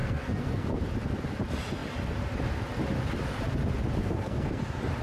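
Steady low rumbling workshop noise, with a couple of faint clicks of metal parts being handled.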